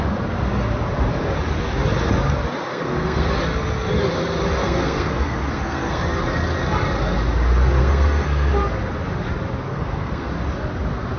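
City street traffic: cars driving past along the road, a steady rumble of engines and tyres that swells deeper about seven and a half seconds in.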